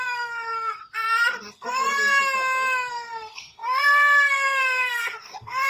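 An infant crying: a string of long wails, each sliding slowly down in pitch, broken by short catches of breath.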